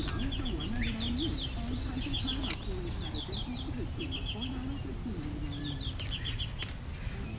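Songbirds calling in the trees: short quick trills of four or five high notes, repeated over and over, with a low wavering hum underneath. A sharp clink of a knife or fork against a plate comes a little under three seconds in, and a fainter one near the end.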